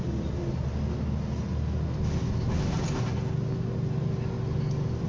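Wright Axcess Floline single-deck bus heard from inside while driving: a steady low engine and drivetrain drone with road noise. A steady whine comes in about halfway, with a brief hiss just before it.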